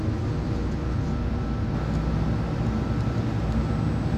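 Steady low rumble and hum of workshop background noise, with a few faint light ticks from handling small parts.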